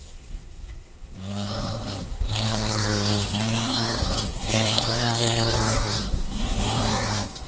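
Prism Quantum stunt kite buzzing in flight: a loud, steady low hum with overtones that starts about a second in and breaks off briefly about once a second.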